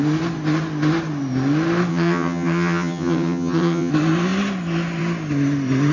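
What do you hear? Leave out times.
Pickup truck doing a burnout: the engine is held at high revs, its pitch wavering up and down as the throttle is worked, over the noise of spinning, smoking tyres.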